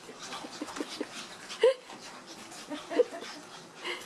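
Puppies at play giving a few short, high squeaking yips and whimpers, one rising in pitch near the middle, among small clicks and scuffles.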